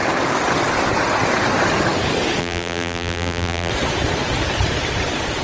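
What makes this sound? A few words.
stream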